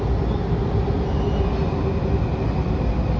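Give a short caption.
Washington Metro 6000-series railcar running along the line, heard from inside the car: a steady rumble of wheels on track.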